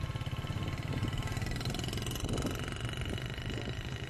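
Small engine of the vehicle carrying the camera running steadily as it rides along, a fast even low pulsing throughout.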